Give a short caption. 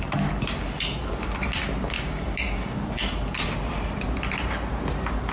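Metal spoon clinking and scraping against a cut-glass bowl of fruit punch with ice while scooping up fruit: a string of about seven sharp light clinks, the first the loudest.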